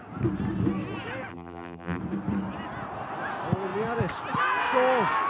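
Voices talking over stadium background noise. The noise grows louder about four and a half seconds in, where one voice rises and holds a high, drawn-out pitch.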